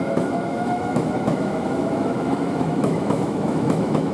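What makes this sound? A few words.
train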